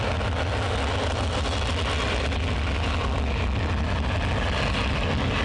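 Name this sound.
jet engine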